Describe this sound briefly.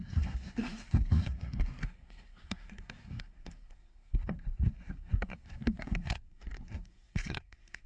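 Handling noise on an action camera.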